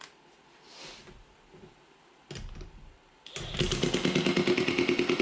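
A DeWalt DCF899P2 20V cordless 1/2-inch impact wrench starts about three seconds in and hammers rapidly, with a steady whine, as it tightens a lock nut on a three-point hitch draft arm. A few light knocks come before it.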